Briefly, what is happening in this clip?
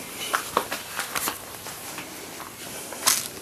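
Someone rummaging through a box of small parts and hardware.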